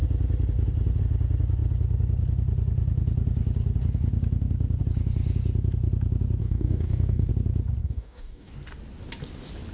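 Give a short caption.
Polaris RZR side-by-side's engine idling steadily close by.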